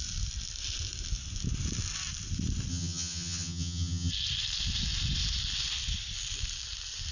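Pork ribs sizzling on a grill over hot coals, the sizzle growing louder a little past halfway, over an uneven low rumble.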